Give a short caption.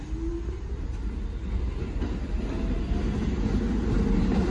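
New York City Subway train running past on the open-cut tracks.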